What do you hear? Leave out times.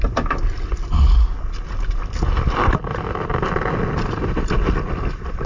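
Small boat at sea in strong wind: wind rumbling on the microphone, water noise, and scattered knocks.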